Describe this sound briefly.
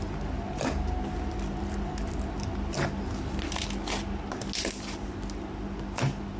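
Fluffy slime being poked and squeezed by hand, giving about a dozen irregular sharp pops and crackles as air pockets in it burst, over a faint steady hum.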